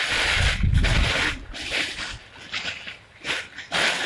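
Rustling and handling noise as clothing is picked up and moved about, with a low bump about a second in.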